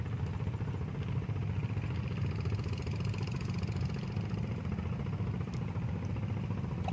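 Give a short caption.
A small engine running steadily with an even low pulse.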